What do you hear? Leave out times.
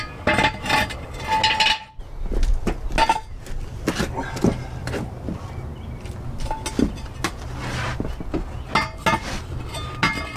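Repeated metal clinks and clanks from a floor jack being pumped to lift the truck and a steel jack stand being set under it, with short ringing metallic notes among the knocks.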